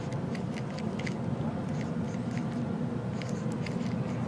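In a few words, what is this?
marker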